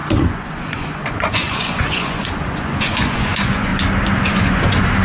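Aerosol spray-paint can spraying a white base coat onto a bone skull in several short hissing bursts, the longest about a second. A low thump comes near the start.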